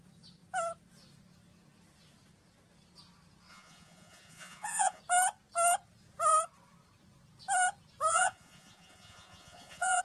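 Baby monkey crying: short, high-pitched cries, a single one about half a second in, then a quick run of four and two pairs, nine in all.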